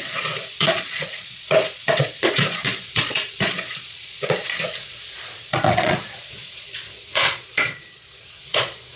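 Spoon scraping and knocking as boiled potatoes are pushed out of a plastic bowl into a stainless-steel pan of frying chicken, with a light sizzle underneath. A sharper knock comes about seven seconds in, and another near the end.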